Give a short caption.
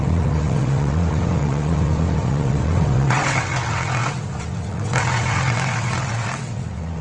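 Wood chipper's engine running steadily at a fixed speed, with a slow regular pulse.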